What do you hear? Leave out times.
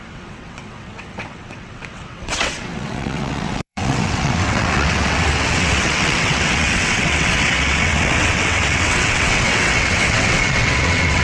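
Road traffic on a wet street: a steady engine rumble with the hiss of tyres on the road.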